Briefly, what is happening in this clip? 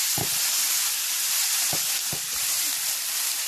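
Tall dry grass rustling loudly against the camera as it is pushed through, with many sharp snaps of stems.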